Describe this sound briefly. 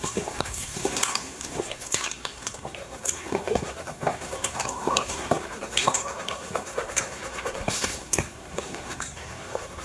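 Close, wet licking and lip smacks of a tongue working over a glass plate coated in buckwheat honey, with irregular sticky clicks throughout.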